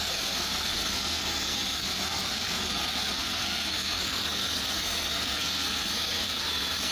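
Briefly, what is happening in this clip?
Homemade band sawmill running steadily, a continuous machine drone with a strong high hiss.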